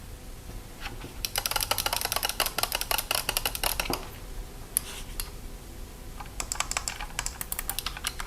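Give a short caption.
Razer Basilisk V3 gaming mouse buttons being clicked rapidly, in several runs of quick clicks with short pauses between them.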